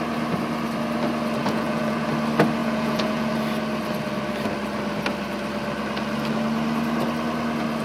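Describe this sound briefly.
Pickup truck engine running steadily as the truck drives along a dirt road, a constant hum with a few light knocks scattered through.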